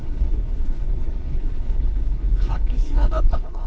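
Steady low rumble of a camper van driving on a wet road, its engine and tyre noise heard throughout, with a short voice-like sound about three seconds in.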